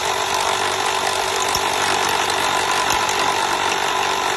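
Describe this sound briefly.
Cordless impact driver running steadily under load as a Diablo step drill bit cuts through a steel pipe.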